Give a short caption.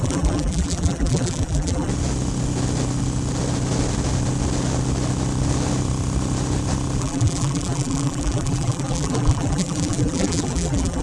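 Harley-Davidson Iron 883's air-cooled V-twin running at a steady pitch while the bike is ridden, with a steady rush of wind noise over it.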